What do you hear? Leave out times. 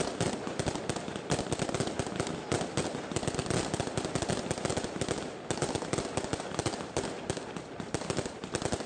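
Fireworks going off in a rapid, unbroken string of pops and crackles.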